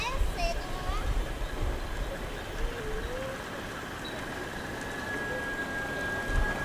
Cruz das Almas, Bahia, Brazil - O som da Mata
Captação de audio no Parque Ambiental Mata de Cazuzinha uma reserva florestal localizado no bairro Ana Lúcia em Cruz das Almas Bahia Brazil a captação foi nos dia 04 de Março de 2014 as 18:30h, Atividade da disciplina de Sonorização ministrada pela docente Marina Mapurunga do Curso de Cinema e Audiovisual da Universidade Federal do Recôncavo da Bahia UFRB CAMPUS LOCALIZADO NA CIDADE DE cachoeira Bahia Brazil, Equipamento utilizado foi o gravador de audio Tascam Dr40 formato em Wave 16 bits 44.100 khz.